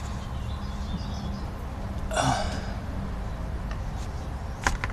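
A man's short breathy vocal sound, not a word, about halfway through, with a sharp click at the start and another near the end over a steady low rumble.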